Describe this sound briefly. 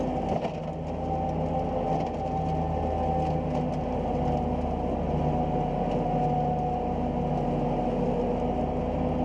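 New Holland Boomer 50 compact diesel tractor running steadily under load while it drives a three-blade Sidetrax SM150 rotary cutter that mulches tall grass. The engine note holds even.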